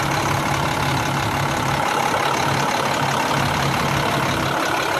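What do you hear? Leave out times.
Diesel engine of a 2002 International patch truck idling steadily.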